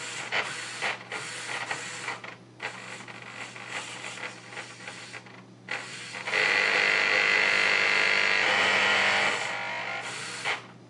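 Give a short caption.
Tower Pro MG995 servos whirring in many short bursts as they are swung back and forth by the gamepad's sticks.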